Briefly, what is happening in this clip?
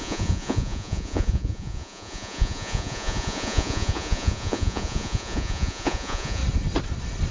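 A railway carriage in motion, heard from its open window: a steady running rumble, with the wheels clicking over rail joints now and then.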